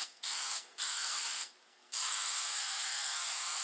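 Aerosol spray-paint can hissing in short spurts, three in the first second and a half, then a half-second pause and one long, steady spray.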